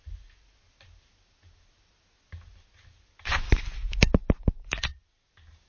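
Handling noise from an action camera being gripped and repositioned by hand: rubbing against the camera body and a rapid run of sharp knocks lasting about a second and a half, ending in a brief cut-out of the sound. Faint thumps of movement come before it.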